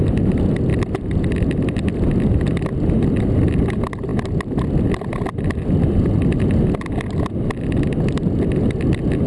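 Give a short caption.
Iceboat sailing fast over clear lake ice: a loud, steady low rumble of the steel runners on the ice, mixed with wind on the microphone.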